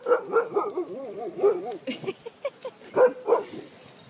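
Dogs vocalizing in rough play: a loud bark right at the start and a quick run of short calls, then a wavering, yodel-like whine. About three seconds in come two sharp barks close together.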